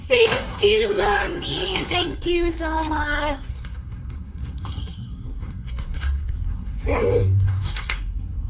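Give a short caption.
A young girl squeals with delight.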